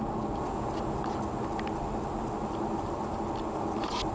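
Steady noise inside a moving car's cabin, with a few scattered light ticks and one louder short click near the end.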